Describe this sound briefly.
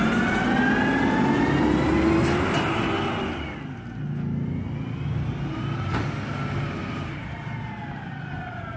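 Garbage truck working.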